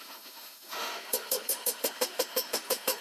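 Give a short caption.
Gas torch hissing while heating forged steel.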